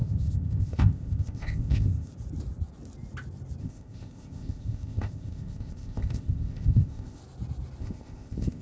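Pad rubbing on a plastic headlight lens by hand, an uneven scrubbing with scattered small clicks over a steady low hum.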